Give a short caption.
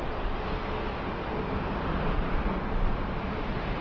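Airbus A350-900's Rolls-Royce Trent XWB jet engines running at low thrust as the airliner taxis and turns: a steady roar with a held droning tone.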